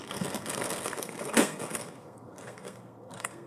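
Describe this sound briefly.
Thin plastic shopping bag rustling and crinkling as it is handled and opened to take out a plastic-wrapped pillow.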